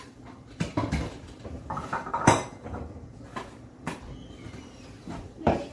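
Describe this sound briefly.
Food-storage containers and lids being moved and stacked in a kitchen cupboard: irregular knocks and clatters.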